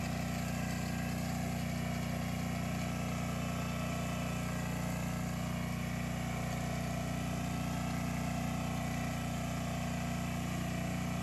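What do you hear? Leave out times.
Walk-behind two-wheel tractor's engine running steadily under load while its rotary ridger cuts a furrow and throws soil into a ridge.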